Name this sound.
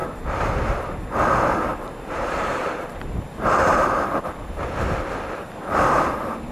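breathing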